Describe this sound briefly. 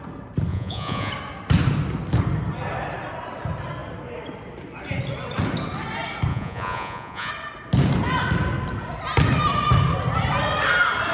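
A volleyball being struck by hand, again and again during a rally: sharp slaps, about seven in all.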